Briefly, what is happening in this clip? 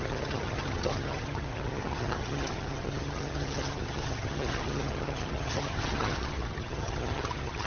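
Small tugboat under way: its engine runs with a steady low hum beneath water splashing and rushing along the hull, with wind on the microphone.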